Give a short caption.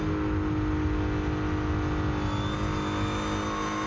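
Car engine accelerating.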